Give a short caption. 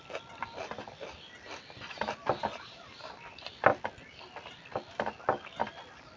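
Close-miked eating sounds: chewing and short wet mouth smacks and clicks at an uneven pace, with a few louder ones, while rice is mixed by hand on a metal plate.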